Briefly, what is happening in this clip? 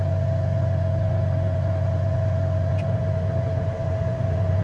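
Hot air rework station running, its blower sending a steady stream of hot air onto a circuit board, heard as an even low hum with a fainter higher tone.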